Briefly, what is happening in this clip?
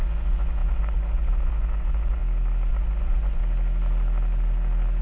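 Outboard motor of a small skiff running at a steady speed, a constant low hum with vibration.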